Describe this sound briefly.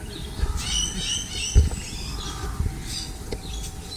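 Birds chirping.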